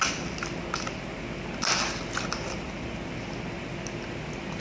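Paper sleeve of an ice cream cone being peeled off, heard as a few faint clicks with one sharp paper tick about two seconds in.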